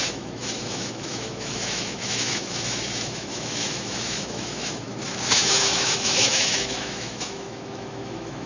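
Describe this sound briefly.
Plastic film rustling and crinkling as gloved hands roll, press and unwrap meat inside a bamboo mat.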